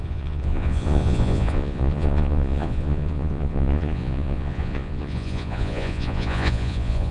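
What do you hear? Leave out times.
Low rumble of a small fishing boat at sea, with wind on the microphone. A few sharp knocks sound on board.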